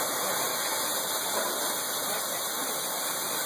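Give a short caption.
Kuraki vertical machining center face milling a metal block held in a vise: the spindle and face mill cutter run with a steady, even cutting noise.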